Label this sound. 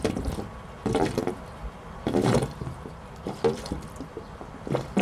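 water hose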